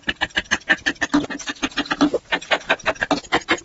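Large tailor's shears snipping through layered cloth: a quick, even run of short crisp clicks, several a second, with a couple of louder snips near the middle.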